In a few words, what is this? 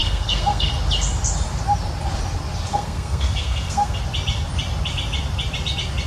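wildlife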